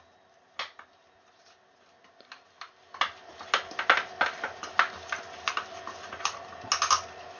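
A spoon stirring chopped, sugared strawberries in a wooden bowl: irregular soft clicks and scrapes of the spoon against the bowl. After a single click near the start, the clicks become frequent from about three seconds in.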